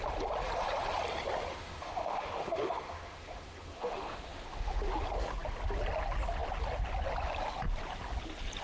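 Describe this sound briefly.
Small lake waves lapping and sloshing over a pebbly shore in an irregular run of soft splashes.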